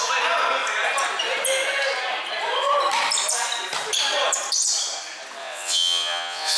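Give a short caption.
A volleyball being struck by hands again and again during a rally, sharp hits that echo around a gymnasium, with players calling out between them.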